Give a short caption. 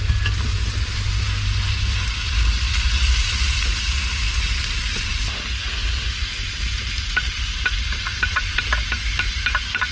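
Food sizzling in a pan over a wood fire.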